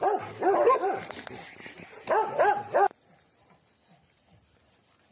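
Several dogs behind a fence barking and yipping excitedly, short high calls overlapping one another. About two and a half seconds in it cuts off abruptly, leaving only faint soft ticks as a dog eats from a bowl.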